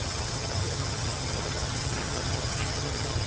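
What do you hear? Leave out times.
A standing train's engine idling: a steady, unchanging low hum.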